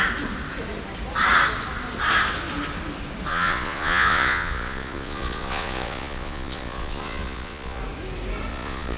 Place dAusterlitz, Strasbourg, Frankreich - evening ambiance
evening atmosphere at lockdown. ravens and playing children. cars now and then.
sennheiser AMBEO smart headset